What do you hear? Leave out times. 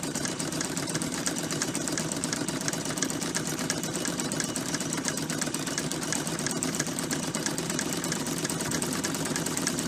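Mamod and Wilesco toy workshop models running: belt-driven line shafting and small model machine tools giving a fast, steady mechanical clatter and ticking.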